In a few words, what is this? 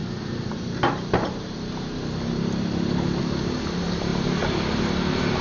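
mortar and pestle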